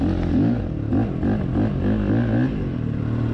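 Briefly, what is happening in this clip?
Dirt bike engine revving up and down over and over as the throttle is worked.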